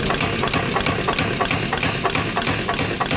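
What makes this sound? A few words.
power hammer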